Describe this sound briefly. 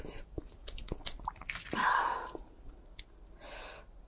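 Close-miked eating of whole cooked red prawns: biting into the prawn heads, shell cracking and peeling, and chewing, heard as a steady run of short wet clicks and crunches.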